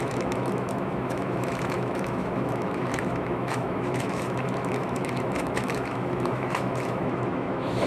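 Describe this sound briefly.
Hands handling packaging: scattered light clicks and faint crinkling over a steady hiss.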